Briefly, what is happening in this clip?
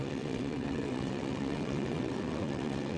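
Ouigo train of Corail passenger coaches running past at close range, a steady noise of wheels on rail.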